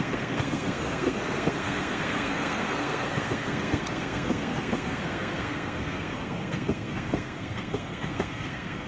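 A train of heritage passenger coaches rolling past close by, wheels clattering rhythmically over the rail joints, with short clicks and a steady rumble that slowly grows quieter as the train draws away.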